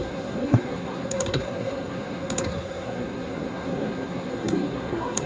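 A few scattered clicks of computer keys, irregularly spaced, over a faint steady hum.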